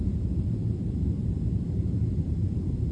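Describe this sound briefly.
Steady low rumble of a jet airliner's engines heard inside the passenger cabin.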